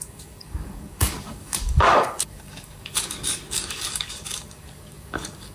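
Black electrical tape being pulled off the roll and torn into strips, with hand-handling noise. It comes as a few short, faint rips and rustles, the loudest about one and a half seconds in.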